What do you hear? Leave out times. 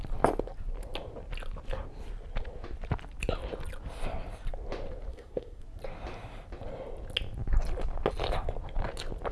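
Close-miked chewing and mouth sounds of a person eating ogbono soup and fufu by hand: a continuous run of small wet clicks of lips, tongue and teeth, with fingers being sucked.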